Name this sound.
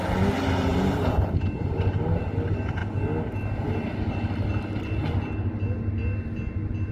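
crossing bell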